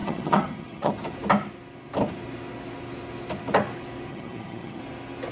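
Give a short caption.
Mazak QT 8 CNC lathe running with a steady hum made of several tones.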